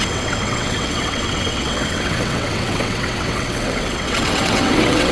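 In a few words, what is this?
background noise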